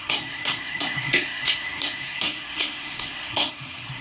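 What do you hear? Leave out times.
Hand slapping and squeezing a lump of fresh butter over a tub of buttermilk.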